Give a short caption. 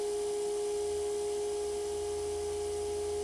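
ID (internal) grinding spindle of an Okamoto OGM-820UB cylindrical grinder running up to speed with no load: a steady whine with a couple of fainter overtones, nice and smooth.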